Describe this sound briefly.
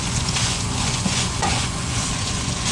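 Potato strips and sliced onions sizzling in a nonstick frying pan as a spatula stirs and tosses them, with scattered clicks of the spatula against the pan.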